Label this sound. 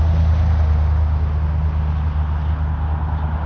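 road traffic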